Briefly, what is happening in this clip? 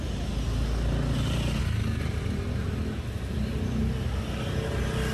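Road traffic, motor vehicles running past.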